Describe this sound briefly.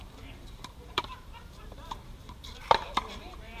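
One-wall paddleball rally: sharp, irregularly spaced knocks of paddles hitting the rubber ball and the ball striking the wall.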